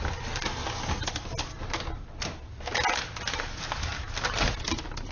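Freezer paper crinkling and crackling in irregular snaps as it is peeled off a loaf of cold process soap.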